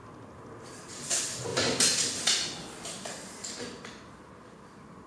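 A tape measure and a marker pen are handled against a PVC pipe, making rough scraping and rubbing sounds. The loudest scrapes come between about one and two and a half seconds in.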